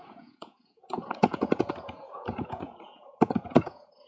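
Typing on a computer keyboard: a quick run of keystrokes about a second in, a few scattered presses, then two sharper key presses near the end as a search is entered.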